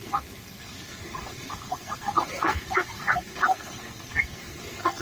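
Mallard ducks quacking on the water. A few soft calls come first, then a run of about five louder quacks, roughly three a second, around two and a half to three and a half seconds in, then a few scattered calls near the end.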